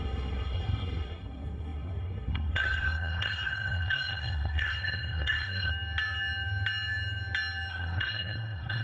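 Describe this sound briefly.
MBTA commuter train's diesel locomotive running with a steady low rumble.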